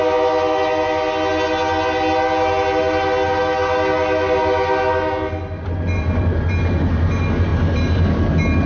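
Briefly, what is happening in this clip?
Freight locomotive air horn sounding the grade-crossing signal: long, long, short, long. The crossing bell rings in the background.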